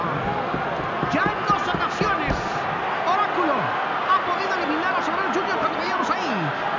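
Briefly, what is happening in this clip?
Wrestling arena crowd shouting and chanting without a break, with repeated dull thuds of bodies and hands hitting the ring canvas.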